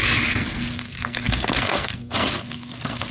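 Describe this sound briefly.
Dry dirt, lint, confetti and small gems being dropped and crumbled onto a debris pile: irregular rustling and crunching with sharp clicks.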